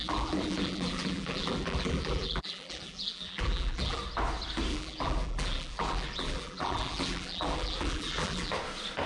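Quick footsteps of shoes striking a concrete floor during agility ladder drills: a rapid rhythm of foot strikes, about three a second, with a short pause about two seconds in.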